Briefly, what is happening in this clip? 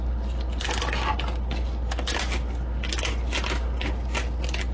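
Irregular small clicks and crinkles of a thick plastic piping bag being pinched and twisted in gloved hands, over a low steady hum.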